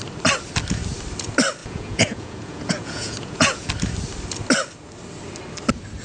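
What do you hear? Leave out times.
A man coughing hard and repeatedly.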